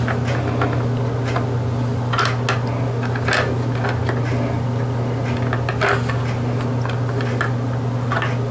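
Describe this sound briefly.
Irregular small clicks and taps from small parts and a screwdriver being handled, a few of them sharper than the rest, over a steady low hum.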